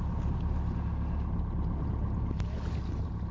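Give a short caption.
Whale-watching tour boat's engine running with a steady low drone, heard from on board, with gusts of wind on the microphone now and then.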